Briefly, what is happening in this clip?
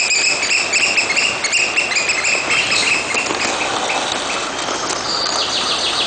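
Eurasian oystercatchers piping.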